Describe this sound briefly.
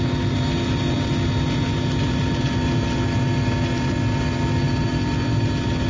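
Steady drone of an aircraft's engines heard from on board, several fixed tones over a low hum, unchanging throughout.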